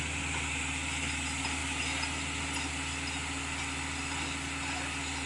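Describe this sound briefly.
Komatsu D65P crawler dozer's diesel engine running steadily under load as it pushes earth with its blade.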